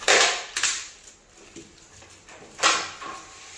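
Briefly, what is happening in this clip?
Insulation and tape being handled and wrapped around split-AC refrigerant pipe joints: rustling and crinkling.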